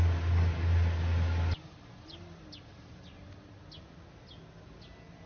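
Diesel railcar engine running low and loud as the AT-400 railcar pulls away, cut off abruptly about two seconds in. Then quieter ambience with a small bird chirping several times in short, falling notes.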